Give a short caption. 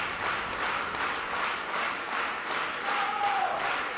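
Audience applauding.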